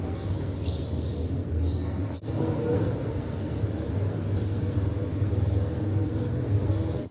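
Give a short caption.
Street ambience: small birds chirping now and then over a steady low rumble.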